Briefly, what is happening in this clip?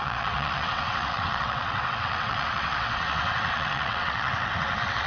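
Narrow-gauge diesel locomotive's engine running steadily as it approaches, growing louder.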